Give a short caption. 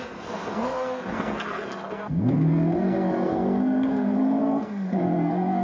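Historic rally car engines at full throttle on a gravel stage. One engine revs and changes gear as the car comes on.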